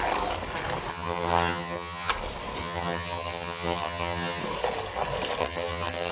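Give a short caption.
Handheld immersion blender running steadily, puréeing a pot of cooked cauliflower and potato soup, with a few sharp clicks along the way.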